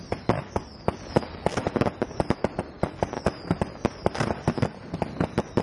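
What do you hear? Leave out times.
Fireworks being fired at close range from ground racks.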